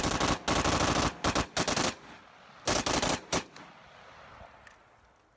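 AR-15 rifle with a Fostech Echo binary trigger firing rapid strings of shots, one on each pull and one on each release of the trigger. A long run of fast shots comes first, then a shorter run after a brief pause, with the reports trailing off in echo. A few light clicks follow near the end.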